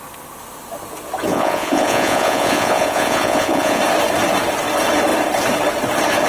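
Hotpoint HF8B593 washing machine taking in cold water: the inlet valve opens about one and a half seconds in and water rushes in for about six seconds, then cuts off near the end. It is the cool-down fill of a 90 °C cotton wash.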